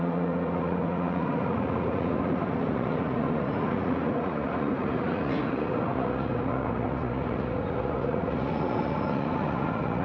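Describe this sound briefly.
Aizu Railway AT500-type diesel railcar running between stations, heard from inside the cabin: a steady diesel engine drone over wheel-and-rail rumble.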